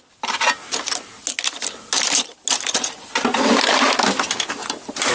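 Screwdrivers and spanners clinking and rattling in a metal toolbox tray as it is handled: a run of sharp metallic clicks and knocks, busier in the second half.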